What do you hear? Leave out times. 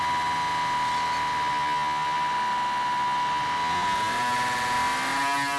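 Electric motor and air propeller of a small RC airplane, converted to a boat, running under throttle.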